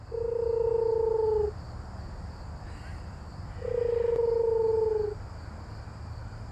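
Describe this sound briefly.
Eurasian eagle-owl hooting.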